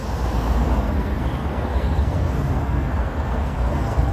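Vans driving slowly past at close range on a city street: a steady rumble of engines and tyres.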